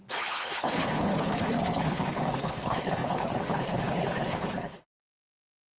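A motorcycle engine being started: a brief whirr of the starter, then the engine catches within a second and runs. The sound cuts off abruptly about five seconds in.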